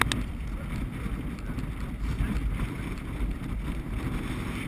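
Steady low rumble of wind on the microphone of a camera riding on a trotting sulky as it runs over the sand track, with two sharp clicks just after the start.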